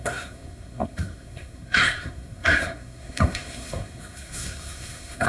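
A few scattered light clicks and knocks as a mesh-backed mosaic tile sheet is handled, held up to the backsplash and set down on the countertop, its tiles knocking against each other and the counter. Two sharper knocks stand out, about one and a half seconds in and near the end.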